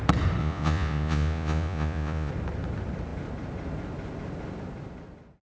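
A basketball bouncing on a hardwood gym floor, the bounces coming quicker and fainter as it settles, over a low room rumble. The sound cuts off shortly before the end.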